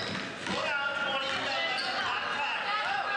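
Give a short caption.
A basketball being dribbled on a hardwood gym floor, with spectators' voices and shouts echoing around the gym.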